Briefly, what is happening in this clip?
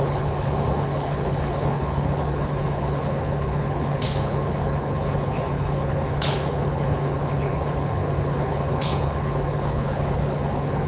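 Steady low mechanical hum filling the room.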